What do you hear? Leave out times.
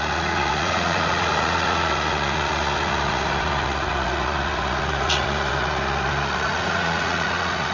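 Kubota M6040SU tractor's four-cylinder diesel engine running steadily under load as it pulls a rotary cultivator through wet rice-field mud.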